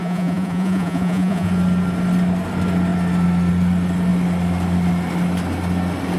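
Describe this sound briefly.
Kubota DC70 rice combine harvester running steadily under load, its diesel engine holding a constant low hum.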